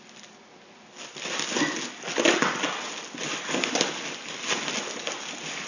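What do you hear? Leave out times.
Clear plastic wrapping around a packed sleeping bag crinkling and rustling as hands grip and pull at it.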